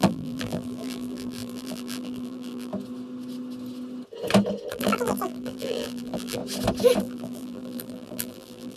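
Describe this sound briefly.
A large framed mirror being lifted onto two wall screws and adjusted: irregular knocks, taps and scrapes of the frame against the wall. A steady low tone runs underneath and changes pitch a few times.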